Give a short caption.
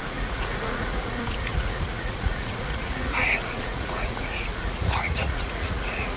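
Crickets chirring in a steady, unbroken high-pitched chorus.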